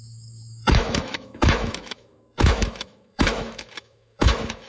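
Rock Island 12-gauge pump-action shotgun fired five times in quick succession, about one shot a second, beginning about a second in, with the pump worked between shots.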